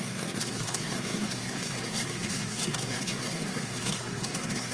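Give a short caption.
Metal lathe running at a steady speed with a steady hum, while a twist drill in the tailstock chuck bores out the worn pin hole in a hit-and-miss engine's igniter trip.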